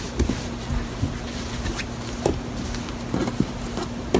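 Soft taps and rustling of hands patting and smoothing a crocheted yarn piece flat on a tabletop, a few scattered light knocks, over a faint steady hum.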